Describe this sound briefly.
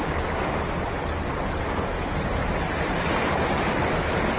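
Steady wind on the microphone and small waves washing against the shoreline rocks.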